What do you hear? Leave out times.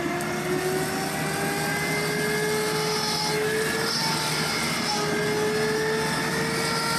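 Crawler excavator running with a hydraulic flail mower head cutting grass: a steady machinery noise with a whine that drifts slowly up and down in pitch.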